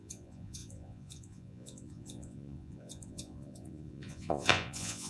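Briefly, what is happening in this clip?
Hands working with craft materials at a table: light clicks and rustles.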